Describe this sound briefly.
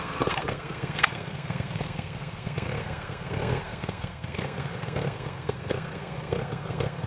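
Trials motorcycle engine running at low revs, with throttle blips that rise and fall in pitch as the bike picks its way over rocks.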